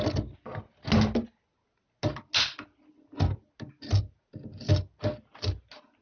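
A run of irregular knocks and thuds, a few a second, uneven in loudness.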